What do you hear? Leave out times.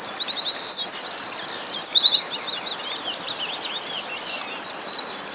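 Many small birds chirping and singing together, with rapid, repeated trills and short chirps over a faint steady hiss.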